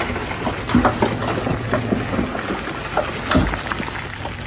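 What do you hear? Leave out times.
Komatsu D51PX bulldozer working, pushing stone: the diesel engine runs under load while rock grinds and scrapes and the tracks clank, in irregular swells with many sharp knocks.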